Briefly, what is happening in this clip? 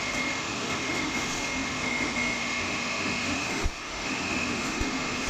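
Handheld 600-watt electric blower working as a vacuum cleaner.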